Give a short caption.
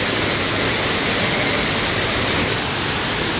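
Waterfall pouring into a plunge pool: a steady rush of falling water.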